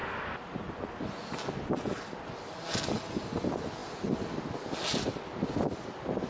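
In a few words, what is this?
wind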